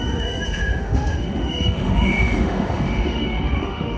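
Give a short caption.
LHB passenger coaches of an arriving train rolling past, the wheels rumbling steadily on the rails.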